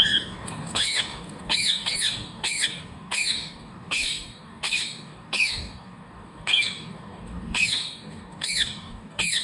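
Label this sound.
parakeet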